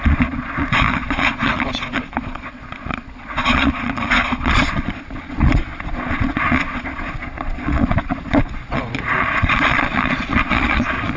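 A 125cc dirt-bike engine running steadily at a low idle, with a few sharp knocks on the helmet camera about four and a half, five and a half and eight and a half seconds in.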